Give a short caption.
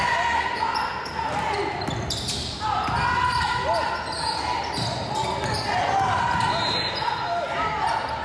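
Basketball being dribbled on a hardwood gym floor during play.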